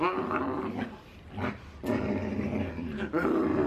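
A large husky-type dog grumbling and growl-talking during a hug, a string of drawn-out calls that bend up and down in pitch.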